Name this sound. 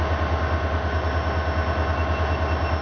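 train horn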